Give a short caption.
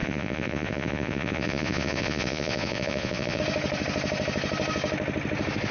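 Engine-driven bench circular saw ripping boards of waru wood.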